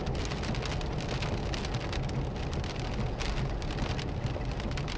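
Heavy rain hitting the windshield and body of a vehicle, a dense patter of many small drop impacts over a steady low rumble, heard from inside the cab.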